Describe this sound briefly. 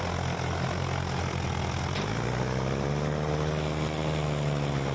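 Two Mahindra diesel tractors working hard under load: a 585 DI XP Plus hauling a fully loaded trolley, with an Arjun 555 pushing it from behind.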